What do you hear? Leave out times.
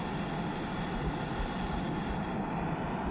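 Small jet-burner camp stove on a Coleman butane canister burning with a steady rushing hiss under a stainless steel pot of water that is heating toward a boil.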